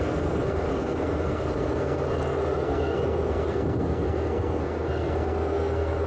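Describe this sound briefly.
Amtrak Siemens Charger diesel locomotive running steadily as the train pulls away along the platform.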